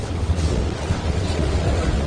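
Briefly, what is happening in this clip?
Freight cars rolling past: a steady heavy rumble of steel wheels on the rails.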